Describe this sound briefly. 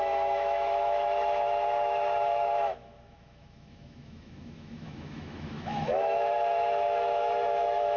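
Steam whistle on the Black Hills Central 1880 Train's steam locomotive blowing two long blasts, a short one and a final long one: the long-long-short-long grade-crossing signal. Each blast sounds several steady tones at once.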